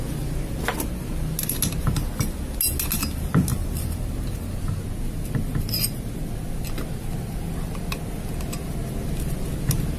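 Small steel hand tools (a valve-adjusting tool and a wrench) clinking and tapping against the rocker-arm adjusters of a motorcycle cylinder head while the valve clearance is set: scattered light metal clicks, with a cluster of sharper clinks about one and a half to two and a half seconds in, over a faint steady low hum.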